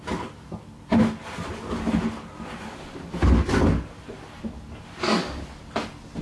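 A cardboard box and other things being handled, moved and set down on a wooden floor: a series of knocks and thumps, several of them heavy and dull, with rustling between.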